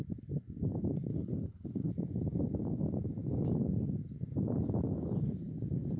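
Irregular footsteps on wet salt crust, over a low uneven rumble of wind on the microphone.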